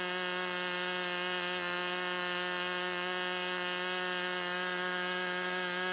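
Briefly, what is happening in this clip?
OS 32F two-stroke glow engine on its first run, spinning a 10x6 propeller at high speed, about 10,800 rpm, with a steady, loud, high buzz.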